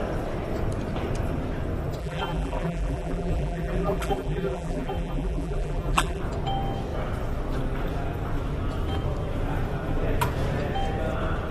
Hollywood/Vine Metro station, freestyler
Hollywood/Vine, Metro subway train station, freestyle rapper, train departing.